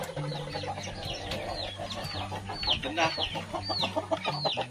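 A flock of three-month-old chickens, mostly Rhode Island Reds, clucking, with repeated high peeping calls that slide downward, about two a second.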